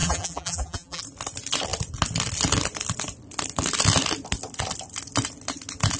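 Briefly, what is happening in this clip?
Cumin seeds sizzling and crackling in hot oil in a diya over a gas flame: a dense, continuous run of small pops and crackles. This is a tempering (chhaunk), the seeds being fried until they turn black.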